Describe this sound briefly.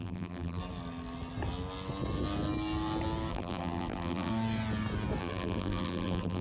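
Engine and propeller of a radio-controlled aerobatic model airplane in flight.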